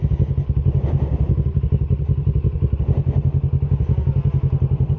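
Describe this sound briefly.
Motorcycle engine and exhaust running steadily under way, with a fast even exhaust pulse.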